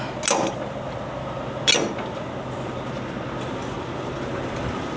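Semi-trailer landing-gear crank handle being handled: two sharp metal clanks about a second and a half apart, over a steady low hum.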